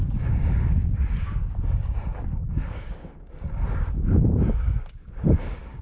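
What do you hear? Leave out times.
A horse walking on a sandy dirt track, its hoofbeats clip-clopping.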